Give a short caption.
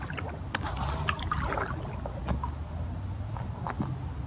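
Kayak paddle strokes in calm lake water: scattered drips, trickles and small splashes as the blades dip and lift.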